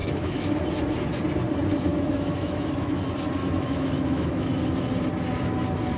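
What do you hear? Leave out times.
Engine and road noise of a moving passenger vehicle heard from inside its cabin: a steady running hum.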